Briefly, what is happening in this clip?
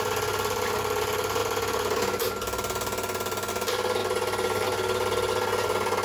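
Super 8 film projector running: a steady mechanical whir and clatter with a constant hum.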